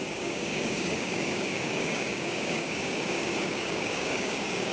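Waves breaking on a sandy beach, a steady rushing noise with no pauses.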